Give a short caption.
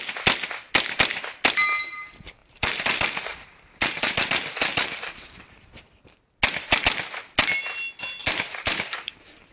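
Shot-timer beep.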